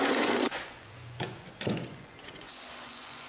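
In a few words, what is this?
stirring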